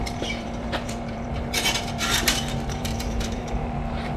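Handling noise: scattered light clicks and rubbing, busiest about one and a half seconds in, over a steady low hum.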